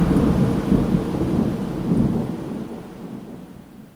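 Low, uneven rumble with no tune, the closing tail of a dark ambient track, fading out to near silence near the end.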